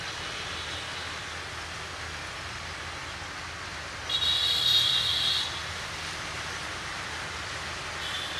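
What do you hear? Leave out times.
Steady low hum of a diesel locomotive idling.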